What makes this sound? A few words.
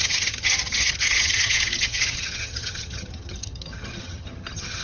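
crushed snacks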